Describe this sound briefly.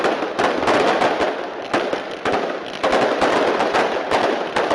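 Fireworks barrage.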